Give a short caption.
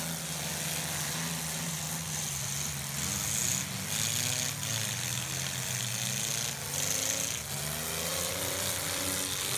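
Demolition derby cars' engines revving hard, their pitch rising and falling over and over, with several sharp bangs of cars colliding.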